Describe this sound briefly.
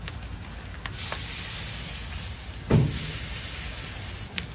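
Prime rib roast sizzling on a grill grate over hot charcoal.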